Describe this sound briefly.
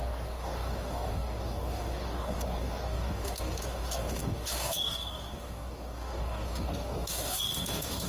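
International medium-duty truck's diesel engine idling steadily.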